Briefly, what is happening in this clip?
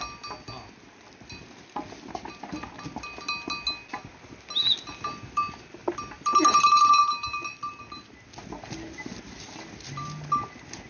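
A flock of sheep with bells on the animals clinking and ringing throughout.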